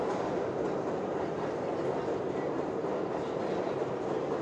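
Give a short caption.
Train running on the rails: a steady rumble of wheels on track, with a few sharp clicks as the wheels pass over rail joints.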